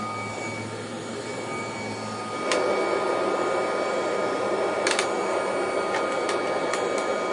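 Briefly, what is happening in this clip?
Kirby Heritage II Legend upright vacuum cleaner running steadily, with a constant motor hum and whine.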